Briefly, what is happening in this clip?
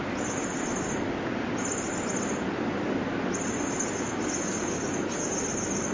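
Steady hiss of room noise.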